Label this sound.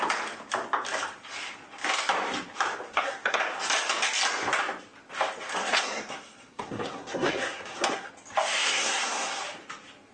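plastic packaging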